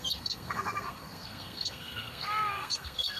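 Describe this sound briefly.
White-browed crake calling: sharp nasal notes and short chattering phrases, scattered irregularly, over a faint steady background.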